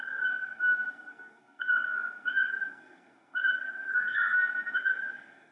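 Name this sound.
whistle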